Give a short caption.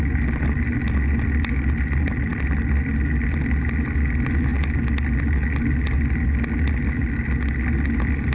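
Wind rushing over the microphone of a bike-mounted camera while riding a bicycle along a concrete bridge path, a steady heavy rumble with tyre-on-pavement noise and scattered small clicks.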